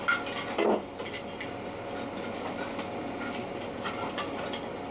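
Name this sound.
clicks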